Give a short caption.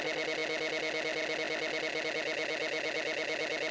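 Heavily effects-processed, distorted audio: a steady buzzing drone of several held tones, chopped by a fast, even pulsing throughout.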